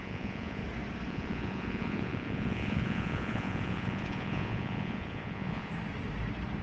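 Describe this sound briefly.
Fiat Siena's engine and road noise heard from inside the cabin while driving in city traffic.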